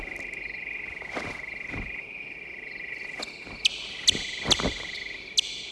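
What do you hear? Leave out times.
Big brown bat echolocation calls, brought down into hearing range, heard as a string of short chirps at uneven intervals over a steady high tone.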